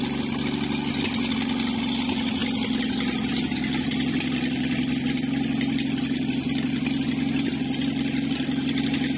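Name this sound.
truck engine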